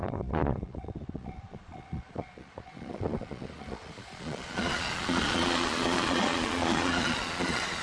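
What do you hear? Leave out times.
A level-crossing warning bell rings as a steady repeated tone, with scattered clacks of wheels over rail joints.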